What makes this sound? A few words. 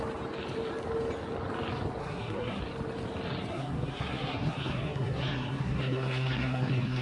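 engine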